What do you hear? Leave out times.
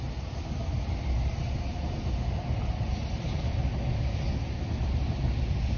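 Shinkansen train running past on the platform tracks.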